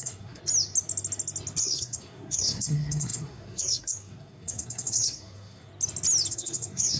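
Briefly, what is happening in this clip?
Sogon nestlings' begging calls to a parent bird.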